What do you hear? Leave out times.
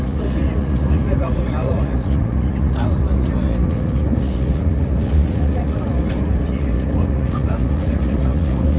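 Cabin noise inside a CRH380A high-speed train running at about 140 km/h: a steady low rumble from the wheels and track.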